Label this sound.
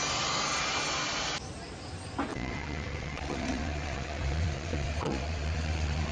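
heat gun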